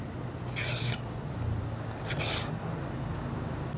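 A small knife blade slicing through a thin plastic sheet: two short rasping cuts about a second and a half apart, over a low steady hum. It is a sharpness test of a new knife.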